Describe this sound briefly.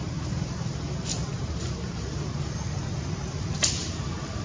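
Outdoor ambience.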